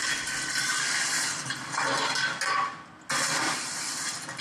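Popcorn being scooped and poured into a paper bag: a rustling, scraping noise of kernels and paper, louder twice, about two and about three and a half seconds in.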